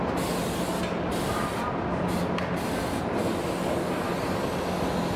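Assembly-plant floor noise: a steady hiss over a low machinery hum.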